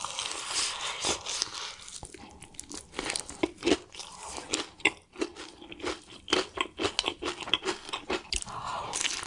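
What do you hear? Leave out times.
Close-miked eating of spicy instant noodles and sauced fried chicken: slurps of noodles and steady crunching and wet chewing, with dense crackly mouth sounds throughout.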